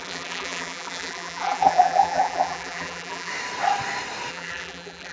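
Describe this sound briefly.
Animal calls.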